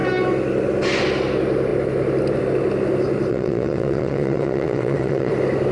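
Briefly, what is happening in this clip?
A CFR 060-EA electric locomotive hauling passenger coaches runs past at close range with a steady hum and rolling rumble.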